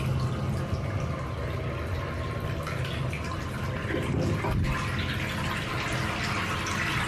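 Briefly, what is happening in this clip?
Bath tap running, water pouring steadily into a filling bathtub.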